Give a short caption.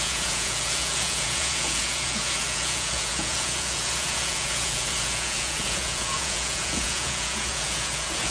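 Food frying in a pan, a steady hissing sizzle.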